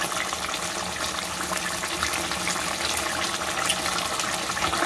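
Pot of chicken stew in palm oil simmering on the stove: a steady bubbling with small pops and crackles as the stew, still watery, cooks down. A couple of sharper ticks come near the end.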